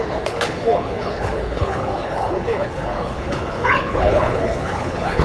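Indistinct chatter of several teenagers' voices, with two sharp knocks about half a second in.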